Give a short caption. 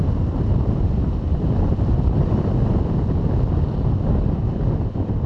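Steady rush of wind buffeting a helmet-mounted GoPro Hero3's microphone as a bicycle coasts downhill at speed.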